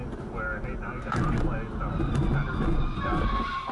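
Steady road and engine rumble of a moving car heard from inside the cabin, with indistinct voices over it.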